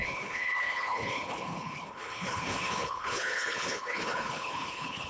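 Remote-control Heng Long Type 90 tank driving and turning on a wooden parquet floor: a whine from its electric drive motors and gears that wavers in pitch with speed, with two louder spells of rushing track and gear noise in the middle.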